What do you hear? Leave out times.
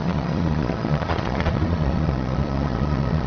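Helicopter engine and rotor running steadily in flight, heard from aboard: a constant low drone with a thin steady whine above it.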